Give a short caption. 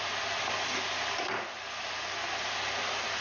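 Food frying in a pan.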